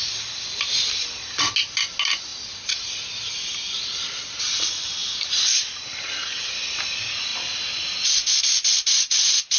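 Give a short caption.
Compressed-air blow gun on an air hose firing short blasts of air.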